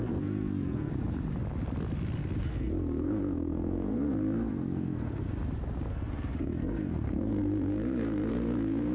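Motocross dirt bike engine, heard close up from the rider's helmet, revving up and down as the throttle is worked through a turn and onto a straight. Its pitch repeatedly rises and falls.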